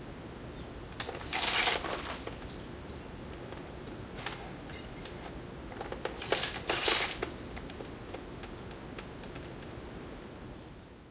180916 Water gun squirts
Outside, noisy, a few squirts from a water gun.
water, squirt, gun